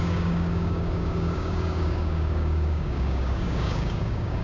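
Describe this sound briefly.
Yamaha Aerox scooter's single-cylinder engine running under way, its pitch rising and falling several times as the rider speeds up and eases off, over steady road and wind noise.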